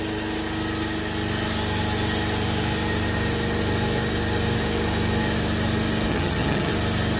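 Repco Programatic cylinder boring machine running steadily, its boring bar cutting a cylinder bore in an RB30 Nissan engine block: an even machine hum with several steady tones, a little louder after about a second.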